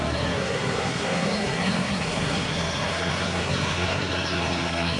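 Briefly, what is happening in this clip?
Caterpillar D6R XL bulldozer's diesel engine running steadily under load while it pushes soil and stumps.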